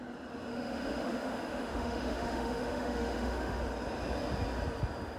Sound effects > Vehicles
tram-apple-10
Recording of a tram (Skoda ForCity Smart Artic X34) near a roundabout in Hervanta, Tampere, Finland. Recorded with an iPhone 14.
vehicle, tram, outside, tramway